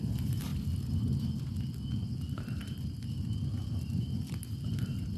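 Cardboard boxes and paper burning in a large open fire: a steady low rumble of flames, with a few sharp crackles, the loudest about two-thirds of the way through.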